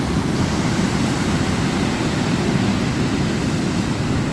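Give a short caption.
Ocean surf breaking and washing up on a sandy beach: a steady wash of noise, with some wind on the microphone.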